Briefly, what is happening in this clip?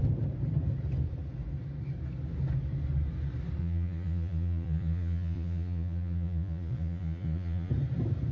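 Steady low rumble of a car's engine and tyres while driving, with no distinct events.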